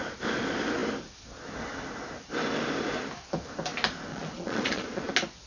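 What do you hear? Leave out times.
A person breathing heavily close to the microphone.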